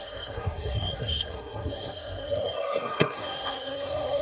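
Small electric motors of a remote-control toy excavator whining in short stop-start runs as it swings its cab and moves its boom, with one sharp click about three seconds in.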